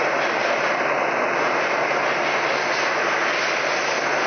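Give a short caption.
Heat gun blowing steadily, a constant rushing hiss over a low motor hum, as it heats an AR-15 upper receiver to expand it so the barrel will slide in.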